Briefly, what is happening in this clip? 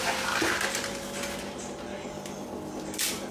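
Dry spaghetti being drawn out of its cardboard box.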